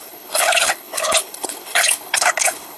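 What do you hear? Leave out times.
Scrapes and clicks of the BSA Fury's alloy cylinder barrel block being handled and worked down over the pistons and studs onto the crankcase.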